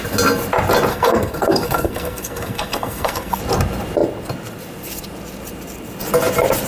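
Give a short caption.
Metal hardware clinking and rattling: nuts and bolts being started by hand on a metal bracket under a car, in short irregular clicks and knocks.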